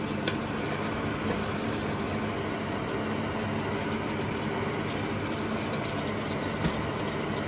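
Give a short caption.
Marinated chicken and its liquid cooking in a hot stainless steel pot as it is tipped in and stirred with a wooden spoon, with a few short knocks of the spoon against the pot over a steady low hum.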